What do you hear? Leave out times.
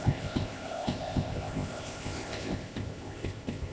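Hanshin Railway local electric train pulling out of the station and running past.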